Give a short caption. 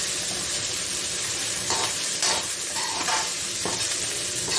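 Chopped onions with garlic and green chillies sizzling in hot oil in a metal kadhai, stirred with a perforated metal spatula that scrapes and clinks against the pan now and then.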